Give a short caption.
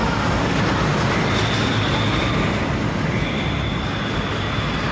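Roller coaster train running along its steel track: a loud, steady rumble, with faint high squeals that come and go.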